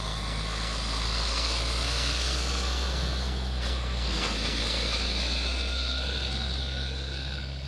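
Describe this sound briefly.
Diesel engine of a large John Deere tractor running steadily as it drives by towing an applicator toolbar.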